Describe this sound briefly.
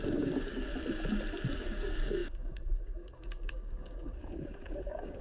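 Muffled underwater sound picked up by a submerged action camera: a steady low rumble with irregular gurgling and sloshing of water.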